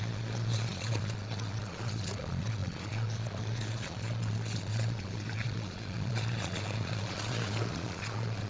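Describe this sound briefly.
A steady low hum, like a motor running, over choppy water lapping against a concrete seawall.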